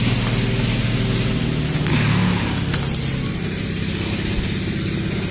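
An engine running steadily at an even pitch, from the machinery making forage for the cows.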